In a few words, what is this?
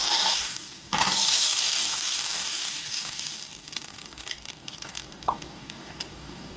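frying fish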